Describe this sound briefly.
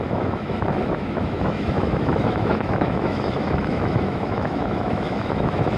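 Train running on the rails, with wheels clicking over rail joints.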